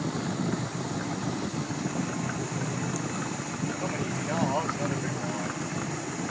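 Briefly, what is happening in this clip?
Steady low rumble of a boat's outboard motor running at trolling speed, mixed with wind on the microphone.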